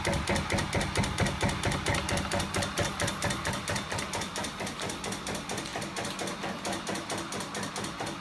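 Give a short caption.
Home-built crank-and-linkage mechanism driven by a battery-powered electric motor, running with a fast, even, rhythmic clatter of knocks.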